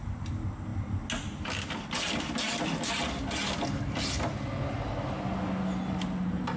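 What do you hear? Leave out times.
Hand ratchet on a long extension clicking in quick runs as bolts are turned, in two spells.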